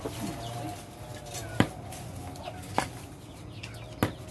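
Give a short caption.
Meat cleaver chopping hard brown chunks on a round wooden chopping block.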